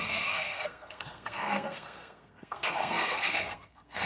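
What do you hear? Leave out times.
Stanley No. 8 jointer hand plane taking long strokes along the edge of a figured wood neck blank.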